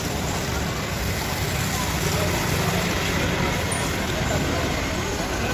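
Outdoor background noise: a steady low rumble with faint, indistinct voices in the distance.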